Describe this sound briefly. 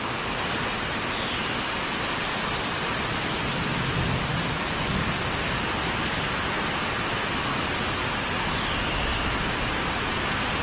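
Heavy rain pouring steadily.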